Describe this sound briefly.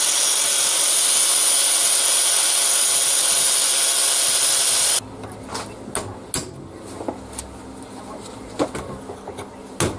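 Angle grinder with a thin cut-off disc cutting through the steel upright of an old jack.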